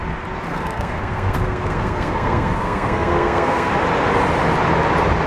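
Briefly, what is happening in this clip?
Car engine and road noise, growing gradually louder.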